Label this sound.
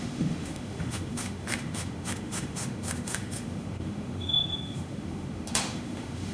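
razor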